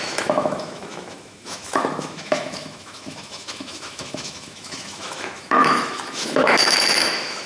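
Wooden pegs of a dog puzzle board knocking and clattering, several sudden knocks with a short ring, as a dog noses them out and they drop onto a hardwood floor; between the knocks the dog, a Hovawart, sniffs and pants.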